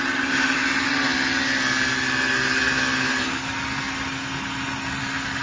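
Ryobi 18-volt One+ cordless pressure washer's electric pump running with a steady hum while it primes from a bucket, still working air out of the line. About three seconds in it turns a little quieter and duller.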